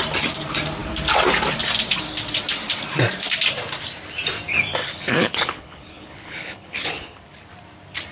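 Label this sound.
water splashing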